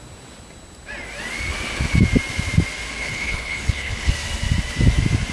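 A small electric motor starts about half a second in and runs with a steady high whine and hiss, with a few low thumps along the way.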